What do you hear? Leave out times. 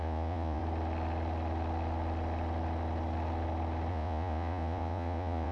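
Cessna 140's piston engine and propeller droning steadily in flight, heard inside the small cabin: a strong low hum with several steady tones above it and no change in pitch or level.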